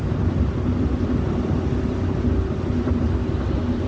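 Steady engine and road noise heard inside the cab of a Chevy 4x4 pickup cruising on a 55 mph road: a continuous low rumble with a faint steady hum.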